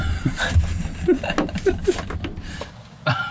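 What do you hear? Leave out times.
Camera microphone brushing against clothes hanging in a wardrobe.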